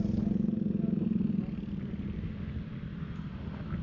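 Motorcycle engine running steadily under way, its level dropping a little about one and a half seconds in.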